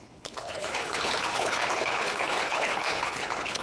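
Congregation applauding in a hall, starting about half a second in and going on steadily.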